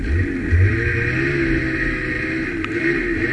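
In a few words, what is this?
snowmobile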